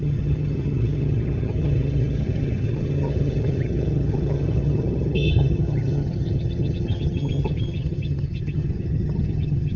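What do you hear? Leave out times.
Hybrid lion-head goslings peeping faintly and sporadically.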